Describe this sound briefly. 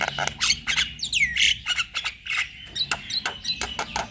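Javan myna singing in a loud, varied run of rapid clicks, harsh squawks and whistled notes, with a few short pauses.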